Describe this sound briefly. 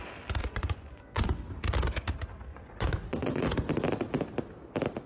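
Fireworks display: a fast string of sharp bangs from barrages of comets and rising stars.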